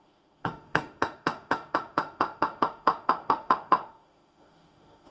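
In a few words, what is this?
mallet tapping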